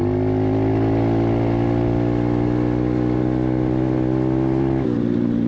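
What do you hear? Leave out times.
Single-cylinder 125cc KXD dirt bike engine under way.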